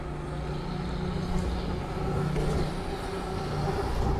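Lectric XP electric bike under way: the rear hub motor hums steadily with a few constant tones, over wind and tyre rumble, with a few light knocks.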